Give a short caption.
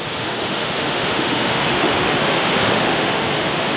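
Gentle surf washing up a sandy beach.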